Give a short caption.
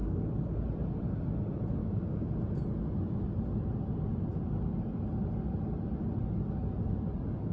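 Steady cabin noise inside a Boeing 777-300ER in cruise: the airflow and GE90 engine noise, dense and low with a faint steady hum.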